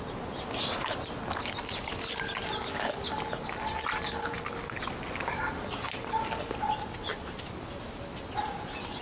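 Dog chewing and mouthing a piece of raw meat: scattered wet clicks and smacks, the loudest about a half, three and a half and five and a half seconds in, thinning out over the last few seconds.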